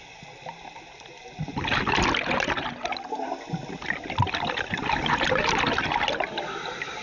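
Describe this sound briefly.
Scuba regulator breathing heard underwater.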